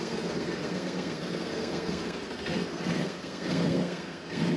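Yamaha Moto 4 ATV's single-cylinder four-stroke engine running just after starting, then revved up three times in quick blips over the last few seconds. It is a throttle test after a wrongly sized O-ring on the carburetor's emulsion tube was replaced.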